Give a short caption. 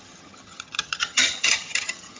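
Sharp small clicks and taps of hands handling a smartphone's opened casing on a table.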